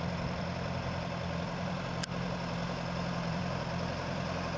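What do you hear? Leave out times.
1948 Case VAI tractor's gasoline four-cylinder engine running steadily at low speed, growing louder as the tractor approaches.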